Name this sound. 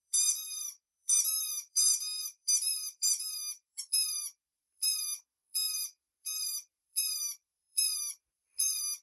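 squeaky toy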